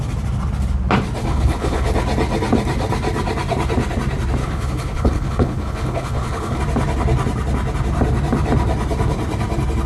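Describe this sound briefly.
Wax crayon rubbing back and forth on paper as a drawing is coloured in: a faint, steady scratching.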